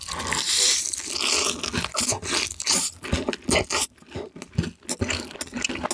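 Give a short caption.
Close-miked eating: crunching of crispy fried chicken and chewing with a full mouth, with several louder bursts of crunching between steadier chewing.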